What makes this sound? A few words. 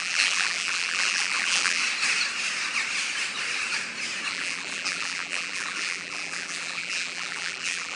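bird flock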